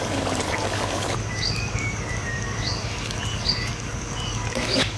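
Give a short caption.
Hilsa fish curry bubbling and crackling as it simmers.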